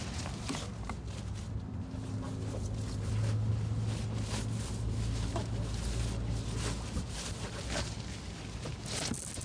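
Low, steady rumble of a car's cabin while driving, growing a little louder about three seconds in. A few light clicks and a short rustle come near the end.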